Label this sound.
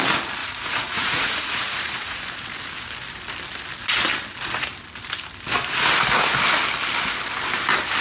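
survival blanket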